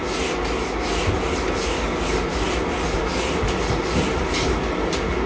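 Paintbrush scrubbing back and forth on paper close to the microphone: quick, even rubbing strokes, about four a second.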